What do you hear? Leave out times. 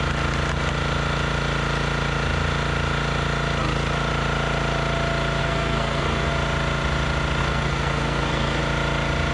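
Small gas engine of a Performance Built hydraulic log splitter running steadily, its note dipping briefly a few times as the ram is worked through logs.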